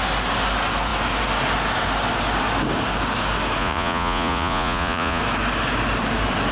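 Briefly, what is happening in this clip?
NJ Transit EMD Geep diesel locomotive leading a slow-moving tie train, its engine a low throbbing rumble under a steady hiss.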